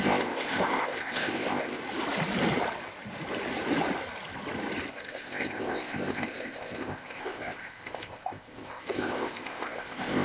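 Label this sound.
lake waves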